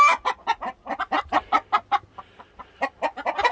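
A flock of chickens clucking in quick short notes, with the end of a long rooster call at the start and another long call beginning near the end.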